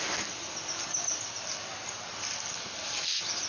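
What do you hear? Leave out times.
Insects chirping in a high, rapidly repeated pattern over a steady outdoor hiss.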